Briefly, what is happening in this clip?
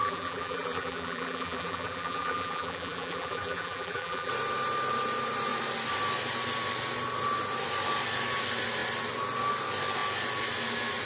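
Electric drill driving a sanding disc as a homemade disc sander, with a block of wood pressed against the disc: a steady motor whine that wavers slightly with the load, over the hiss of sandpaper on wood.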